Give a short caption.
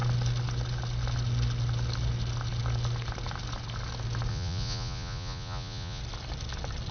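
Pond water bubbling and trickling over a steady low hum, with two faint clicks.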